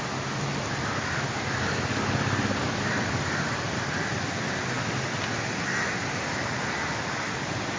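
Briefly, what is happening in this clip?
Open-air ambience: a steady hiss with birds calling in short, repeated calls throughout, crow-like caws among them.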